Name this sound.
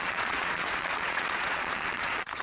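applause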